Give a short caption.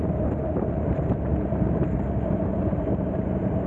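Motorcycle engine running at steady road speed, heard from the bike, over a steady rushing noise.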